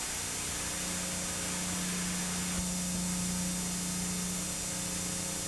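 Steady electrical hum with background hiss and no program sound: line noise from the video's recording or transfer chain.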